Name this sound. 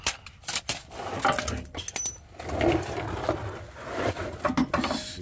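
power ratchet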